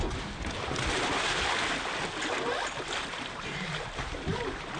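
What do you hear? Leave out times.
Sea water rushing and sloshing past the stern of a moving sailing catamaran, with wind buffeting the microphone.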